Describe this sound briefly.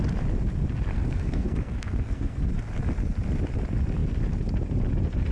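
Heavy wind noise buffeting a helmet-mounted camera's microphone on a fast mountain-bike descent, mixed with the rumble of knobby tyres on rough, dry dirt and a few small ticks.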